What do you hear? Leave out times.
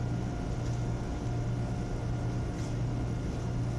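A machine running steadily: a low throb pulsing at an even rate under a constant whine of several steady tones.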